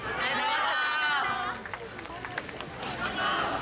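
A group of dancers shouting together in unison for about a second, then the scattered patter of feet as they run off.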